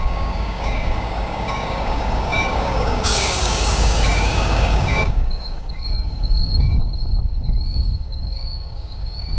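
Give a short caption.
Metrolink commuter train with bilevel coaches rolling past close by: steady rumble with wheels clicking over the rail joints.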